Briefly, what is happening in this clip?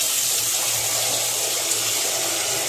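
Water running steadily from a tap.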